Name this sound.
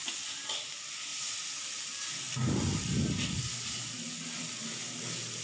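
stir-frying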